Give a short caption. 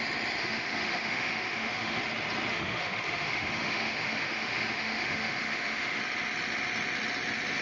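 Caterpillar motor grader's diesel engine running steadily under load as the machine grades, with a dense, constant mechanical noise throughout.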